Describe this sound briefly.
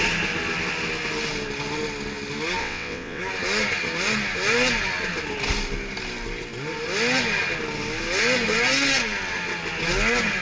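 Ski-Doo XRS 800 snowmobile's two-stroke engine under way, revving up and falling back again and again as the throttle is worked, about half a dozen strong surges.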